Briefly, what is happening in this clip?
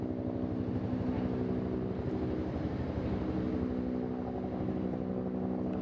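Submarine's diesel generator running steadily to charge its batteries: a low, continuous engine hum with several shifting tones over a rushing noise.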